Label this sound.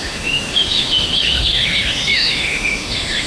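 birds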